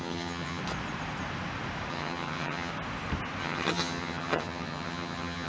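Skateboard wheels rolling on concrete, then a deep knock from the board's pop, a sharp clack as the board lands on a ledge, and another clack about half a second later as it comes off. The sound cuts off abruptly near the end.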